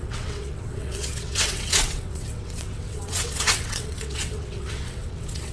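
Panini Absolute football trading cards and plastic pack wrapper being handled: a few short rustles and card flicks, in pairs about one and a half and three seconds in, over a steady low hum.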